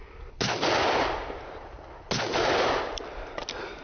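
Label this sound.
shotgun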